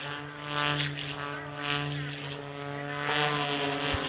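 Propeller-driven aerobatic airplane's piston engine droning steadily, its pitch sliding slightly downward near the end, with a brief knock shortly before the end.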